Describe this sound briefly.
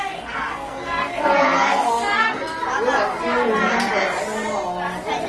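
A classroom full of young children talking over one another at once, a steady busy chatter of many overlapping voices.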